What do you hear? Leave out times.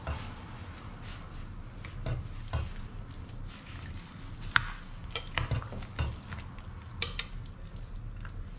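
Spatula stirring chili leaves into chicken soup in an amber glass pot, with irregular clinks and scrapes of the utensil against the glass.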